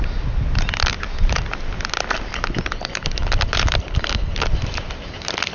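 Plastic snack pouch crinkling and crackling in the hands with irregular sharp crackles, thinning out near the end.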